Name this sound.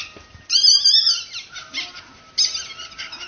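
puppy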